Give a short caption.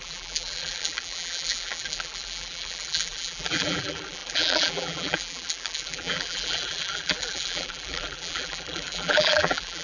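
Leaves and branches rustling, crackling and snapping as undergrowth is pushed through and cleared close to the microphone.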